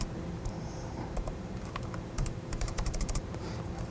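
Laptop keyboard being typed on: faint, scattered keystrokes, then a quicker run of several keys in the second half.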